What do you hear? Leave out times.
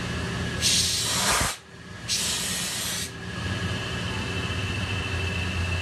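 Okuma Multus mill-turn machine cutting a metal part under flood coolant: steady machining noise with a high steady whine and lower hum.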